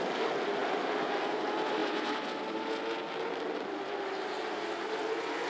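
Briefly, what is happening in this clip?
A pack of late model stock car V8 engines running at racing speed, their pitch rising and falling in long sweeps again and again as the cars circle the track.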